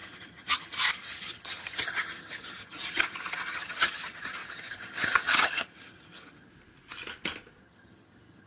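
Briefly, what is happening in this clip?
Small cardboard valve box being handled and opened by hand: an irregular run of short card clicks, scrapes and rustles.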